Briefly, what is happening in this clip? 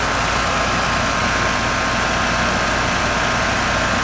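A 5-ton central air conditioner's outdoor condensing unit running: the compressor and condenser fan make a steady rush with a faint steady whine over a low hum. The system is running undercharged, low on refrigerant, while it is being charged.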